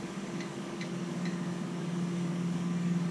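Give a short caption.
Hand-held radio-control transmitter beeping at each button press as its menu is worked to reverse the steering servo. Short high beeps.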